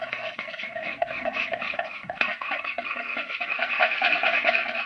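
Small wire whisk stirring a thick chocolate mixture of cocoa powder, honey and coconut oil in a bowl: faint, quick, irregular scraping and swishing, a little louder in the second half as the mixture thickens.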